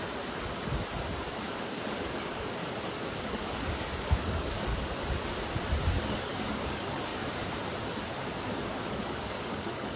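Steady rain falling, an even hiss of many drops, with a few brief low thuds near the start and in the middle.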